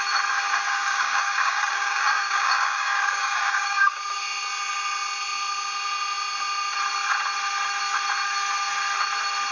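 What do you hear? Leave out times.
Warco WM180 mini lathe running under a heavy roughing cut in aluminium, a 1 mm depth of cut taking 2 mm off the diameter: a steady motor whine under the hiss of the insert cutting. The cut is too deep to leave a good finish. The cutting sound shifts in character a few times.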